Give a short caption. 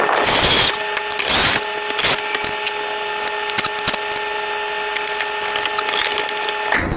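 Cordless drill running in three short bursts, driving screws up into the RV's underside, with small clicks and knocks of handling the tool and parts in between.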